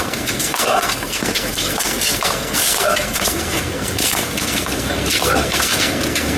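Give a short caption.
One-wall handball rally: the small rubber ball slapped hard by gloved hands and smacking off the concrete wall and court, a run of sharp cracks at irregular intervals.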